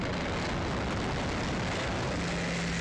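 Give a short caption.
A boat's motor running steadily on the water.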